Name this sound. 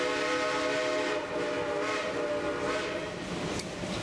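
steam whistle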